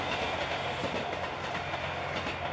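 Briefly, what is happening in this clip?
KiHa 122/127-series diesel railcar running past, its engine droning with wheels clicking over the rail joints.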